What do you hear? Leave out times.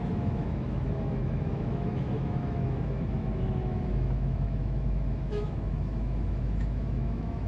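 Steady low engine and road noise heard from inside a Scania articulated bus moving through city traffic.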